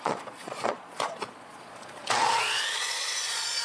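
A few knocks as the board is set in place, then a Ryobi 10-inch miter saw is switched on about two seconds in; its motor spins up with a rising whine that settles into a steady high whine as the carbide-tipped blade is brought down into a 2x6.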